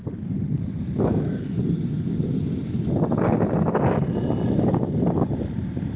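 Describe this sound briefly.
Motorcycle engine running while it is ridden along at speed.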